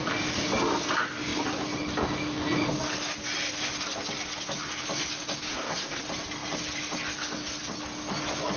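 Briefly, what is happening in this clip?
A radiator circumferential seam welding machine running.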